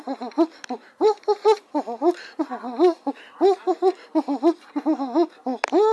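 A high voice making a quick string of short, bouncing wordless syllables, then sliding up into one long held note near the end.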